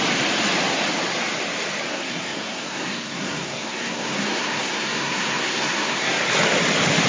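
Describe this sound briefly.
Sea surf washing on a beach.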